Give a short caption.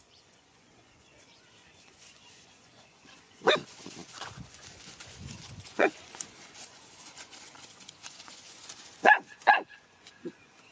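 Dog barking.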